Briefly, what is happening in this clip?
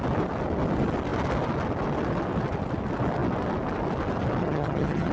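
Wind rushing over the microphone of a moving vehicle, a steady loud noise with the vehicle's road noise beneath it.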